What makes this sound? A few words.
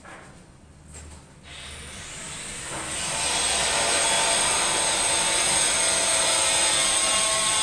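motor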